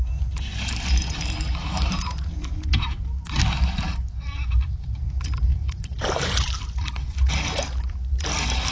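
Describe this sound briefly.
A hooked bass splashing at the water's surface as it is reeled in to the bank, in repeated surges.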